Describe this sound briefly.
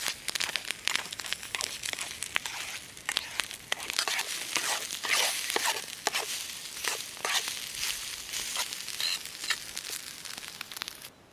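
Mushrooms and beaten egg sizzling in a metal frying pan over a campfire, with a fork scraping and clicking against the pan as the eggs are scrambled.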